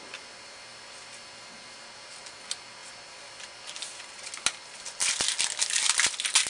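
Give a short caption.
Trading-card pack wrappers being torn open and crumpled by hand.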